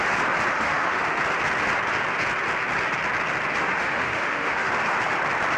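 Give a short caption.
A large crowd applauding, a dense, steady clapping that carries on without a break.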